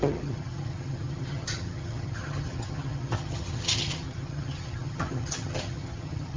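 Handling noise of a large nylon RC hauler bag with plastic inner boxes being pulled up and lifted: scattered light knocks and scuffs, with a brief rustle about three and a half seconds in, over a steady low hum.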